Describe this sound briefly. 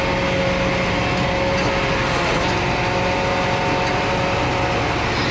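John Deere 8260R's 9.0-litre six-cylinder PowerTech diesel idling steadily, heard from inside the cab.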